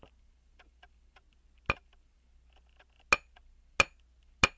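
Back end of a hammer tapping a staking-tool punch that sits on a pocket watch hairspring collet: four light, sharp metallic clinks, the first about one and a half seconds in and three more in quicker succession, with faint small clicks between. The taps squeeze the collet's gap closed to tighten a loose collet.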